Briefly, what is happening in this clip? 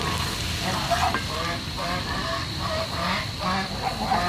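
Chopped garlic sizzling in hot oil in a steel wok, stirred with a wooden spatula.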